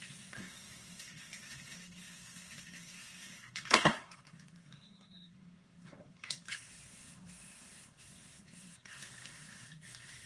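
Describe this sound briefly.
Aerosol spray-paint can hissing in short bursts onto canvas, with brief pauses between them.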